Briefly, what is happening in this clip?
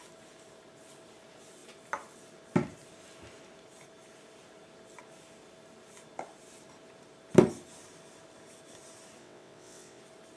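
Stainless steel rolling pin rolling dough out thin on a floured stone countertop: quiet rubbing broken by a few sharp knocks as the pin bumps the counter.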